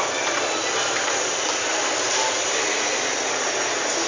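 Steady background noise of a large indoor hall, an even hiss-like din with a few faint clicks.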